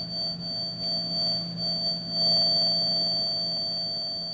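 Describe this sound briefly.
Steady high-pitched tone of a square plate driven at 4.6 kHz by an electrodynamic exciter, resonating in a complex high-order mode.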